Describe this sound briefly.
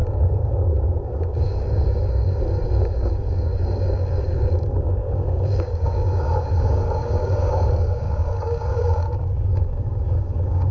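Heavy, steady wind rumble on the microphone of a camera riding along on a bicycle.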